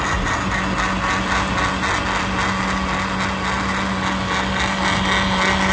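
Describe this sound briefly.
Electric blender motor running at speed, churning mint leaves in a liquid drink mix. The sound is steady.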